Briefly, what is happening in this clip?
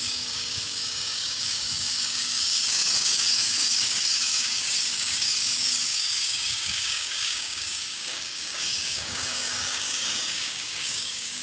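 Steam gun of a 220V 6 kW commercial steam car wash machine spraying steam onto a car tyre and wheel: a loud, steady hiss that swells and eases as it works, with a faint low hum coming and going.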